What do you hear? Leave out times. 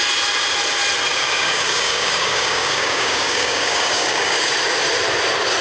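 Jet airliner engines passing close.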